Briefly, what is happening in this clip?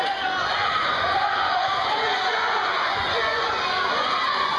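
Spectators, many of them children, shouting and cheering continuously, with many voices overlapping without a break.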